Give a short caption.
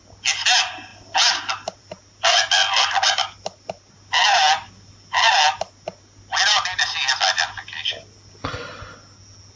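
Recorded Stormtrooper voice phrases played back one after another through a small, tinny speaker on a blaster sound board, a new short phrase at each trigger press. There are several brief phrases with short gaps between them, all thin with no bass.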